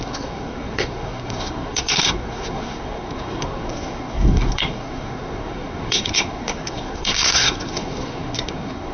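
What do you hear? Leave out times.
Side cutters snipping yellow plastic kit parts off their moulded frame: a series of sharp snaps and clicks, some in quick clusters.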